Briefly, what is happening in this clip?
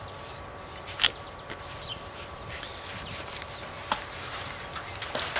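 Footsteps and handling noise from a person walking through a garden.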